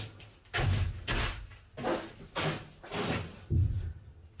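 A broom sweeping dried rat droppings and debris across the floor of an old bus: about eight scraping strokes, roughly one every half second, some starting with a low knock as the broom meets the floor.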